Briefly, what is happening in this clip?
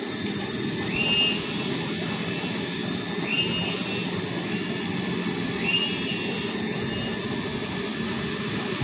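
Steady hum of a giant honey bee (Apis dorsata) colony massed on its exposed comb, under a constant hiss.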